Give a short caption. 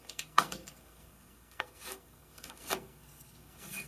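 Wooden boards being handled and shifted by hand: light rubs and taps with scattered knocks.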